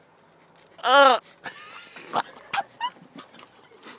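A man's short, strained vocal cry about a second in, rising and then falling in pitch, from a man with a mouthful of squeezed-in sauces. Fainter scattered small sounds follow.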